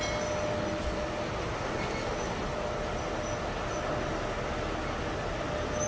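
BelAZ 75710 haul truck, with its two 16-cylinder diesel engines, driving by under power. The drive makes a loud, steady noise with a constant whine running through it.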